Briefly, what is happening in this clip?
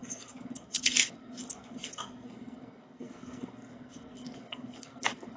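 Close-miked chewing and mouth sounds of someone eating a soft chocolate cake snack: many short wet smacks and clicks over a steady low hum.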